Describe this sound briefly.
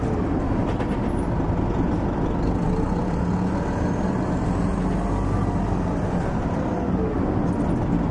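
Detroit Diesel Series 50 inline-four diesel and Allison automatic transmission of a 1996 Nova Bus RTS-06 city bus, heard on board while the bus is under way. The engine runs steadily, and a whine rises and falls in pitch several times as the bus pulls away and slows.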